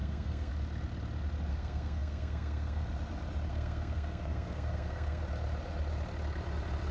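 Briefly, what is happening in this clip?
Massey Ferguson 65 tractor engine running steadily while pulling a plough through stubble.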